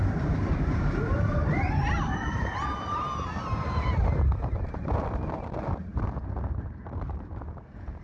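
Expedition Everest roller coaster train running at speed, a loud rumble with wind buffeting the microphone. Several riders scream over it from about one and a half to four seconds in, then the rumble eases, with some rattling.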